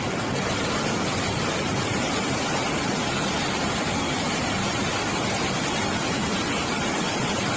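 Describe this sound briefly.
Floodwater rushing through a street: a loud, steady noise of fast-flowing water.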